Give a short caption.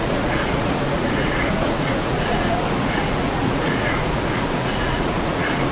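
Small brass model V-twin steam engine running slowly.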